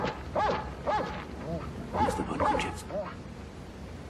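Dogs giving a quick run of short, rising-and-falling yelps, about a dozen, dying away after about three seconds.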